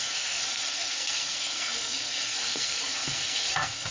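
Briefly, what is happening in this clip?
Sweet-and-sour chicken sizzling in a frying pan as water is poured in and a wooden spatula stirs it, with a steady sizzle and a few sharp knocks of the spatula on the pan.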